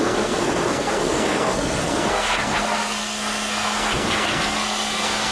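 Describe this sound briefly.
Self-service car-wash high-pressure lance spraying water onto a muddy motorcycle: a steady hiss of water jet.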